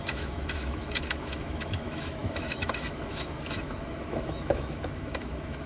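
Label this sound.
cable terminal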